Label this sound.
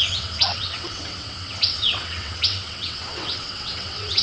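birds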